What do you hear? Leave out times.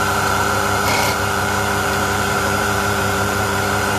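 Small lathe motor switched on and running at a steady speed with the workpiece spinning, a hum with several steady tones.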